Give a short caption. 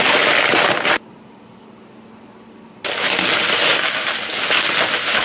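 Packaging being unwrapped: plastic bubble wrap and newspaper crinkling and rustling in three long bursts, with scattered light clicks and taps from ceramic and glass dishware being handled between them.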